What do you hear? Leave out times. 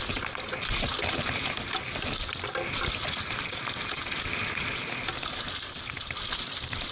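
Mountain bike riding fast down a dirt and gravel trail: tyres crunching and hissing over loose ground, the bike rattling.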